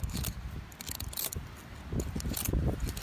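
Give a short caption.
Metal screwdriver scraping and prying in dry, gritty sandy soil, with irregular scratchy crunches and clicks as weeds are dug out, over a low rumble.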